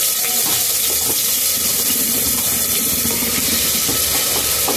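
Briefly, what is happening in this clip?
Wet, freshly washed rice sizzling in hot ghee in an aluminium pressure cooker: a loud, even hiss that starts suddenly as the rice goes in and slowly eases off, with a few faint crackles.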